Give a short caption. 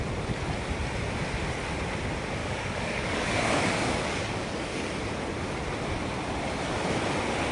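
Sea surf breaking and washing up the sand at the water's edge, a continuous wash of water.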